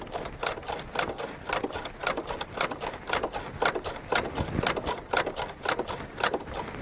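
Electric fuel pump ticking rapidly, about six or seven clicks a second, as it primes fuel up to the carburetor. The ticking stops a little after six and a half seconds in.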